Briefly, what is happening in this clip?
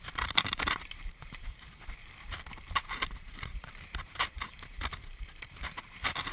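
Mountain bike ridden fast over a rough grassy trail: a constant clatter of knocks and rattles from the bike over the bumps.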